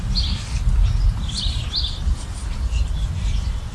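Small birds chirping, short high chirps repeating every half second or so, over a steady low rumble.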